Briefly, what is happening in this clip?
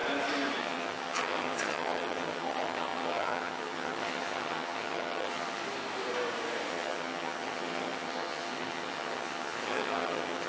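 Indistinct, muffled voices over a steady background hiss.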